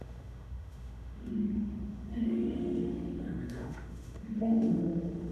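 Geobox spirit box putting out short, garbled voice-like fragments, first about a second in and again near the end, over a steady low electrical hum. A fragment near the end is read as the words "Is that him".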